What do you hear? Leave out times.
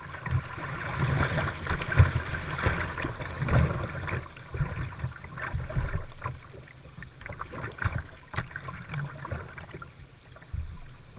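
River whitewater rushing and splashing around a whitewater kayak, picked up from the boat's own deck, with paddle strokes and water slapping the hull.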